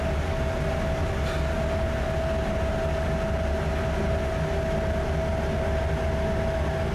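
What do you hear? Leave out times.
Ship's engine-room machinery with the container ship's Hyundai diesel engine running: a loud, steady drone with a deep rumble.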